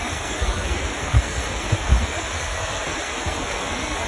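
Wind on a phone's microphone: a steady rushing noise with irregular low buffeting thumps.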